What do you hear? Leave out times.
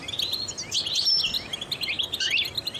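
European goldfinch singing: a fast, continuous run of high twittering chirps and short trills.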